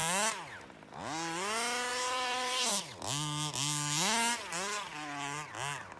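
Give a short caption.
Radio-controlled car's motor revving up and down over and over, its pitch rising and falling with each throttle burst, with scattered short knocks and rattles.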